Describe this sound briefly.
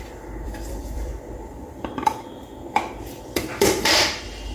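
Small stainless steel food containers and their plastic lids being handled and set down, clinking and knocking against each other and the counter: about eight separate clicks and knocks.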